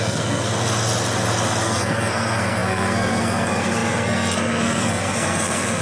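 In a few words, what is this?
excavator engine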